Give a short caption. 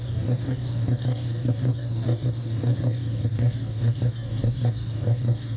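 Truck diesel engine running steadily at one constant speed, heard close to its side-exit exhaust pipe, without revving up or down.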